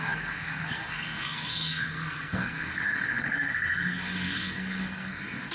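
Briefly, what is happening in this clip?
Pencil tip scratching on drawing paper in short, rapid back-and-forth strokes, faint.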